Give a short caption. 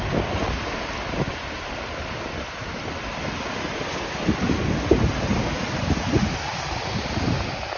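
Wind buffeting the microphone in uneven low rumbling gusts, over the steady wash of small waves lapping at the water's edge.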